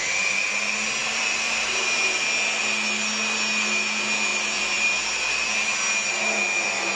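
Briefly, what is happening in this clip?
Electric rotary polisher with a foam pad running on car paint.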